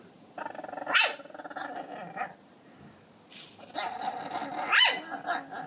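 A Pekingese vocalizing in two bouts of about two seconds each: a drawn-out whining sound, each broken near its middle by one sharp, loud bark.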